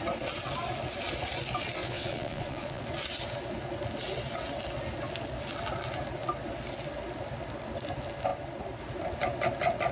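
Chanterelle mushrooms, onion and chilies sizzling in oil in a wok while a spatula stirs and scrapes through them, with a few quick clicks of the spatula against the pan about nine and a half seconds in. The sizzle drops away abruptly near the end.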